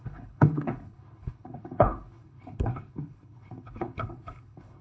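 Silicone basting brush mixing ground spices and oil in a ceramic dish, with irregular taps and scrapes of the brush against the dish. The loudest knocks come just under a second in and about two seconds in.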